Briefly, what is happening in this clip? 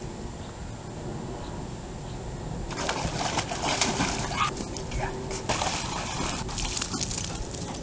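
A chocolate Labrador retriever splashing in the water of a shallow inflatable kiddie pool as she chases a hose spray.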